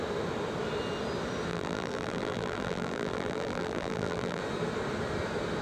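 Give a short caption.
BLS Cargo Siemens Vectron electric locomotive pulling away slowly.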